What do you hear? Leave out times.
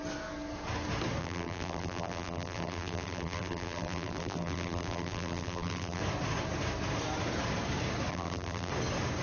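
Stator coil inserting machine running, a loud steady mechanical rumble and rattle as it pushes the wound copper coils into a fan stator core.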